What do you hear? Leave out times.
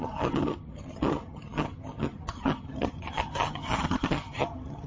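Biting into and chewing frozen foam ice: a fast, continuous run of crisp crunches and crackles.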